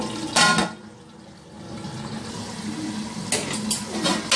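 Metal clanking of an aluminium cooking pot and its lid: one sharp clank about half a second in, then a quick run of clatters near the end as the lid is handled.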